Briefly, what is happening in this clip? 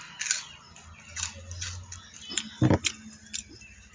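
Someone biting and chewing a wrapped chocolate bar: scattered crisp clicks and crackles of the bar and its wrapper.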